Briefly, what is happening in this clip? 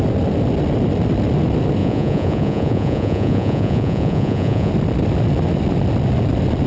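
2012 Ford Mustang GT's 5.0 Coyote V8 at full throttle on a drag pass.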